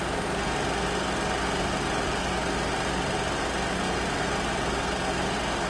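16mm film projector running steadily: the continuous mechanical whirr of its motor and film transport.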